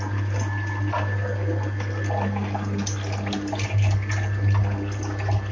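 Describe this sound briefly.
Kuvings C7000 slow masticating juicer running: a steady low motor hum with a faint high whine, and scattered small crackles and snaps as the auger crushes ginger and oranges.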